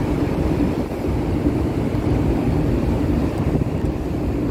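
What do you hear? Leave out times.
Steady wind buffeting the microphone on a cruise ship's open top deck while the ship is under way, with a low rumble underneath.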